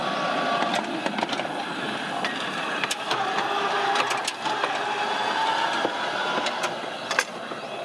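Small battery-electric mine locomotive running along narrow-gauge track: a steady electric motor and gear whine that rises slightly in pitch around the middle, with irregular sharp clicks and knocks from the wheels on the rails.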